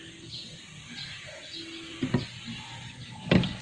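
Two light clicks about two seconds in, then a sharper knock near the end, from hands handling the plastic brake fluid bottle and the master cylinder reservoir.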